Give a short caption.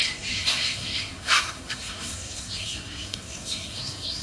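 A metal garden trowel and pruning shears clink and scrape against a tiled floor and a ceramic pot, with irregular knocks and soil crumbling, while a chili plant's root ball is worked out of its pot. Birds chirp in the background.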